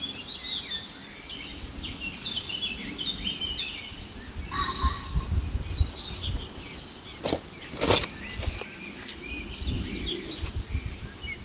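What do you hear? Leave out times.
Small birds chirp in the background over scattered rustles and crunches of hands working potting soil and plastic plant pots.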